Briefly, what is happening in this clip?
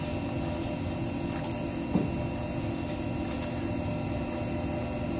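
Electric potter's wheel running steadily, a constant motor hum.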